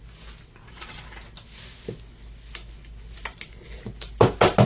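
Trading card being handled at a table: a faint plastic rustle as it slides into a clear card holder and a small click about two seconds in, then three or four sharp knocks on the tabletop in quick succession near the end.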